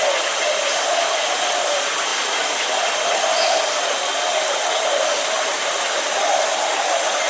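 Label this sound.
ambient noise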